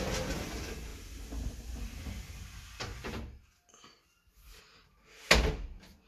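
Glass-fronted wardrobe door being moved along, a long rolling noise that starts suddenly and fades over about four seconds. About five seconds in there is a single sharp knock as the door meets its frame.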